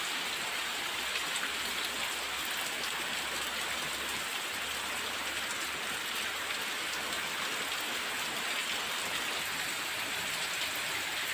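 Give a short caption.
Steady rain pouring down, splashing into puddled ground and pattering on leaves.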